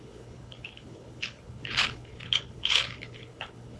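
Small jelly bean package being opened and handled to get a bean out: a run of irregular crinkles and clicks, loudest about two and three seconds in.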